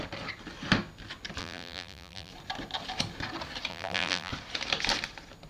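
Cardboard box and its inner cardboard tray being handled and opened by hand: light scraping, rubbing and small taps. A sharper tap comes about a second in, and the handling grows busier around four to five seconds in.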